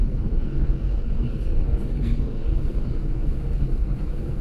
Hallbergmoos, Germany - S Bahn S8
S- Bahn, Line S8, In the compartment
6 May 2014